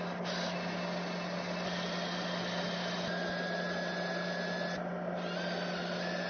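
Cordless drill running as a twist bit bores through a small turned wooden piece, a steady whirring with a constant low hum. The sound changes slightly in character a few times and dips briefly about four and a half seconds in.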